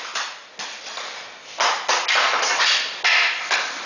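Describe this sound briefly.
Roller hockey stick striking a plastic ball and inline skate wheels rolling and scraping on a hard tiled floor.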